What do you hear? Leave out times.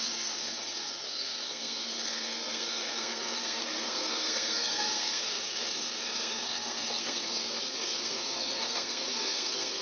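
A few clicks.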